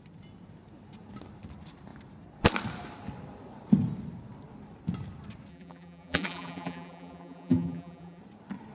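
Badminton rally: rackets striking the shuttlecock about once a second, two of the hits sharp, loud cracks and the rest duller knocks, in the faint ambience of an indoor hall.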